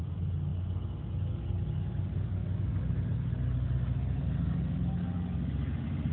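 Box truck's engine running as the truck pulls through and drives past. It grows louder about two seconds in and stays loud.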